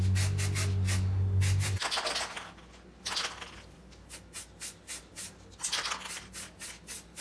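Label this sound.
hand rubbing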